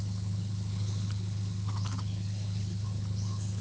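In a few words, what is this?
hum and chirps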